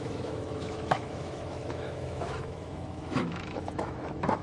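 Handling rustle and a few knocks as the camera is carried and set down, over a steady hum.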